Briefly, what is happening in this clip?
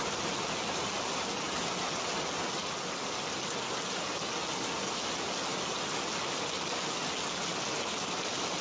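Steady rain falling: a dense, even hiss of many drops, with no thunder.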